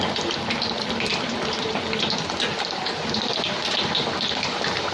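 Steamed bati pieces deep-frying in hot oil, freshly dropped in: a steady bubbling sizzle thick with small crackles as the moisture in the dough boils off.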